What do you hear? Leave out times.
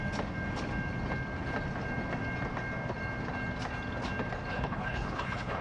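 A locomotive-hauled train passing close by, its wheels clattering over the rail joints.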